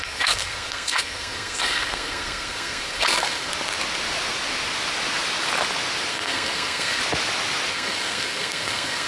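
Knife shaving a wooden stick in quick, sharp strokes, four in the first second or so, then a short rustling scrape about three seconds in. After that only a steady outdoor hiss with a couple of faint ticks.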